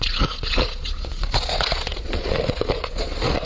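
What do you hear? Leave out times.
Shaved ice being bitten and chewed: a continuous run of sharp, crisp crunches in quick succession as chunks of frozen ice break between the teeth.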